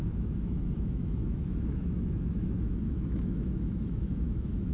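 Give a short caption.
Steady cabin noise of a jet airliner in flight, heard from a window seat inside the cabin: a low, even rumble of engines and airflow with a constant hum.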